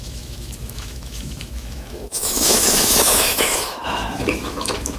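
Crispy Chicago-style pizza crust crunching loudly as it is bitten, starting about two seconds in and lasting over a second. A few sharp chewing clicks follow.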